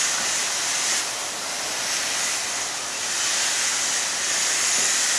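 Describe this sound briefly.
Steam hissing from Bagnall No.401, a red industrial tank locomotive.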